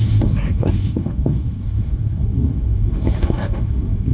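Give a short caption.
Steady low hum of running computer equipment, with a few sharp clicks scattered through it.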